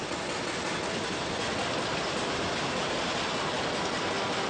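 Railroad speeder (track motorcar) running along the rails, a rapid mechanical clatter of its wheels over the track.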